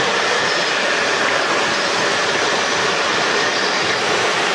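Steady cabin noise of a Robinson piston-engine helicopter in cruise flight: an even, loud rushing of rotor, engine and airflow with faint steady high whining tones.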